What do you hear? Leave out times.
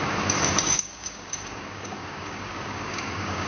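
Small metal fittings clinking and clicking as steel clips and bolts are handled and tightened with an Allen key to fix a metal grating onto a drainage channel. The sharp knocks come irregularly.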